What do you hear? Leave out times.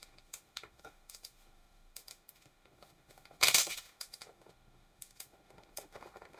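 Handling noises: scattered clicks and knocks of a hex key, screws and a fibreboard transport board, with rustling of board and foam, as a brass model locomotive is unscrewed and turned over onto a foam pad.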